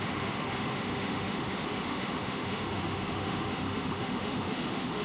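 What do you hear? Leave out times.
Waste-textile cutting machine with twisted rotary blades running while shredding old clothes.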